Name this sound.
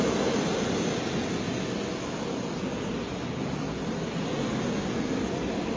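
turbine motorcycle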